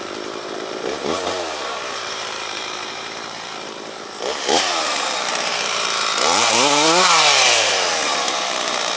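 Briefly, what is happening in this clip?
Two-stroke chainsaw revved again and again, the engine note climbing and falling with each throttle surge: single revs early on.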